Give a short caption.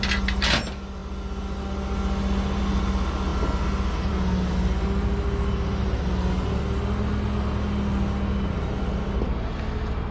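Rollback tow truck's engine running steadily.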